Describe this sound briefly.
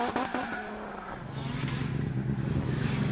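Tuned turbocharged 2.0-litre four-cylinder of a Lancia Delta Integrale Evo 2 revving hard and lifting off again and again through the corners, its pitch rising and falling, with bursts of hiss and tyre squeal as the car slides.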